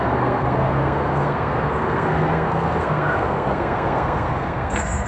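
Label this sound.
outdoor ambience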